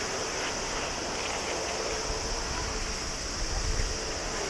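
Airbus A321neo's jet engines at taxi idle: a steady hiss with a high whine on top. A low wind rumble on the microphone swells about three and a half seconds in.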